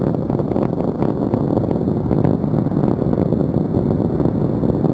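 Space Shuttle rocket engines during ascent: a steady, dense rumble with faint crackling through it.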